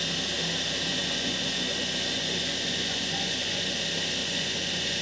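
Steady electrical hum and whir with a hiss from a Rhaetian Railway Ge 6/6 I 'Crocodile' electric locomotive standing still, its equipment running, with no wheel or rail noise.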